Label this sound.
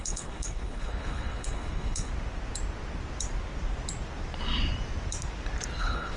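computer mouse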